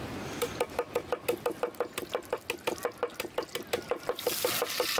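A large knife chopping fast on a wooden board: even knocks, about six a second, each with a short ring. A steady hiss comes up under the chopping near the end.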